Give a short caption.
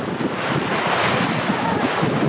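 Water rushing and splashing along the bows of a sailing catamaran under way, with wind buffeting the microphone.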